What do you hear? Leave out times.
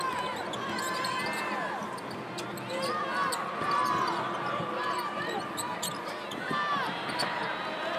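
Live basketball game on a hardwood court: the ball bouncing and sneakers squeaking in short chirps, over indistinct voices in a large arena.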